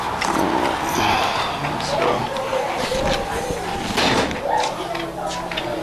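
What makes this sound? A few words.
door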